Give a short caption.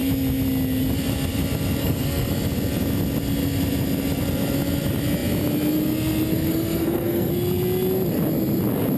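BMW S 1000 RR's inline-four engine running hard at high speed, heard from on the bike.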